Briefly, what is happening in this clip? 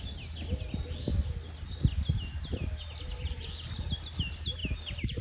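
Small birds chirping over and over, with a steady low hum beneath.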